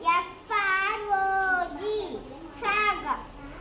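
A young girl's voice reading single words aloud from a word chart, three slow, drawn-out utterances with short pauses between.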